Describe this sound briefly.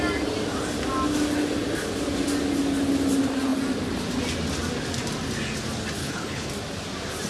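Bus interior while under way.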